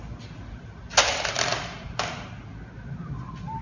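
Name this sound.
slingshot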